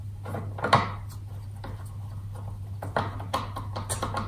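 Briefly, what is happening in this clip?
Hand screwdriver driving a screw into a computer motherboard: small metallic clicks and ticks of the bit and screw.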